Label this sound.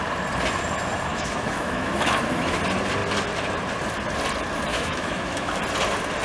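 tram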